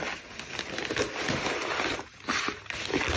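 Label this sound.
paper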